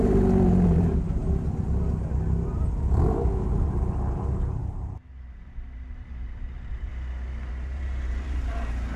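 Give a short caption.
Several sports and classic car engines running and revving as the cars pull away one after another.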